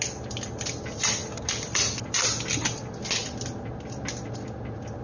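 Crinkling and crackling of a small clear plastic bag being opened by hand. Sharp crackles come over the first three and a half seconds, then fade to faint rustling.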